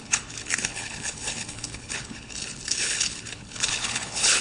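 Thin wrapping crinkling and tearing as it is peeled by hand off a stack of washi tape rolls, getting louder in the second half.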